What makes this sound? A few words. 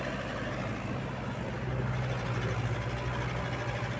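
diesel engine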